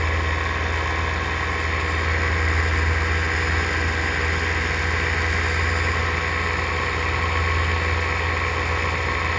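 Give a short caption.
Paramotor engine and propeller running steadily in flight: a constant engine drone with a strong low hum and no change in throttle.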